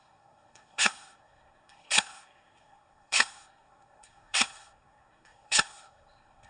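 Custom KWA KM4 airsoft electric rifle firing 0.28 g BBs in single shots at a steady pace, a little over one a second, each a sharp crack with a short tail.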